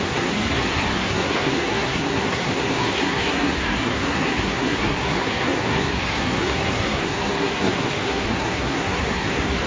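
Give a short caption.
Fast river rapids rushing steadily, a continuous even whitewater noise with no breaks.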